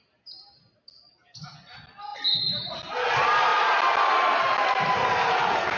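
Basketball game sounds on a hardwood court: sneakers squeaking and a ball bouncing. About two seconds in comes a short, sharp referee's whistle, stopping play. A crowd then breaks into loud cheering and shouting that keeps up.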